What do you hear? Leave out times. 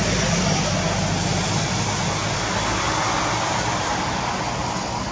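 Steady outdoor background noise of distant traffic.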